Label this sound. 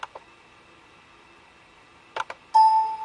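laptop speaker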